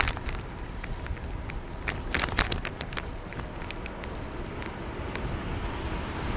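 Riding a bicycle: low rumble of wind and tyre noise on the microphone, with irregular clicks and rattles, a cluster of them about two seconds in.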